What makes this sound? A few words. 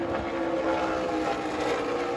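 engine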